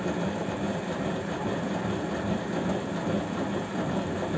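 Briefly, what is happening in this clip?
Samsung WF0800NCE front-loading washing machine turning its drum during the drum clean cycle: a steady motor hum under a churning noise, in one spell of tumbling.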